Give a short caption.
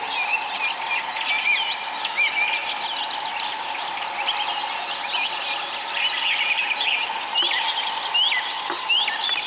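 Wetland ambience: a steady distant chorus with many short chirping calls throughout.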